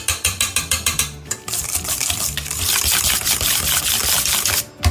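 Wire whisk beating softened cream cheese in a stainless steel bowl: rhythmic clicks of the whisk against the bowl, about six a second, which give way about one and a half seconds in to a continuous scraping swish as the whisking goes faster.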